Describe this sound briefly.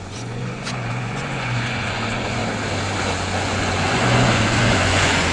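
Ineos Grenadier 4x4 driving through a muddy, waterlogged track: the engine pulls with its pitch rising and falling while the tyres splash and hiss through mud and water. It grows louder as it passes close by.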